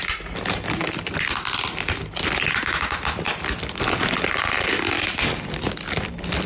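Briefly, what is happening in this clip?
Clear plastic packaging bag crinkling and rustling in irregular bursts as it is handled and pulled off a backpack.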